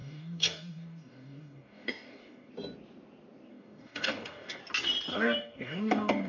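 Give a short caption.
Ridgid cordless power tool spinning rear leaf-spring U-bolt nuts loose.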